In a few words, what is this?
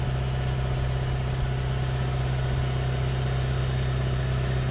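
tractor engine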